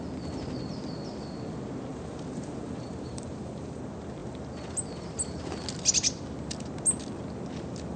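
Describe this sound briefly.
Small birds chirping in the background.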